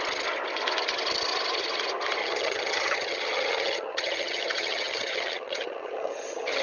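Oil and popcorn kernels sizzling on a hot Blackstone flat-top griddle under a stainless steel dome lid that is slid around to keep the kernels moving: a steady hiss with scraping. The kernels are heating but not yet popping.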